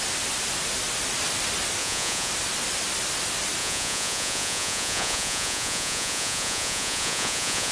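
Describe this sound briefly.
Loud, unchanging static hiss like white noise, strongest in the high pitches, covering every other sound.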